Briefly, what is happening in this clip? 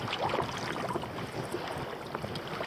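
Water splashing and lapping around a kayak being paddled through choppy water, with small sharp splashes throughout and wind on the microphone.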